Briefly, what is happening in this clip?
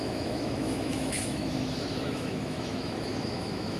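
Countryside ambience: a steady high insect buzz.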